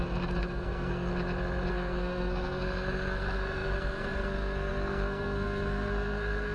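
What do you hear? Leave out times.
Sport motorcycle engine heard from a camera mounted on the bike, running hard on track.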